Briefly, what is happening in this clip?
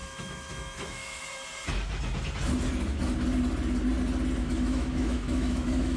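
The race car's engine catching and running: a steady whine, a little rough turning-over.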